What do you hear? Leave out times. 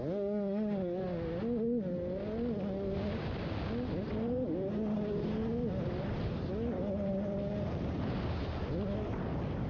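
85cc two-stroke motocross bike's engine revving hard. The pitch climbs and falls back over and over as the rider shifts and rolls off the throttle, with a few brief lulls where the throttle is shut.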